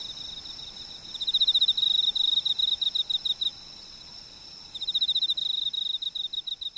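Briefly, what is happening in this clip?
Insects chirping.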